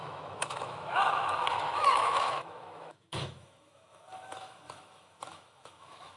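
Badminton rally: sharp clicks of rackets striking the shuttlecock over the background noise of a crowd in a large hall. About half a second in, a louder stretch of shifting squeals lasts a second and a half. Then the sound cuts off abruptly, and the play goes on more quietly with a few more strikes.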